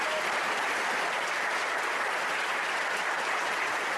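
Congregation applauding: a steady, sustained round of clapping from many hands.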